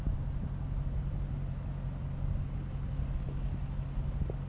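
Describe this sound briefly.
Steady low drone of an idling vehicle engine under outdoor road traffic noise.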